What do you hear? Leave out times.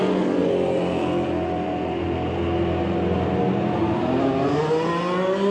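Formula One cars in a pit lane. Three short loud bursts come first.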